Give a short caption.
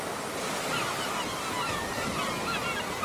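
Waves washing on the shore, a steady surf noise.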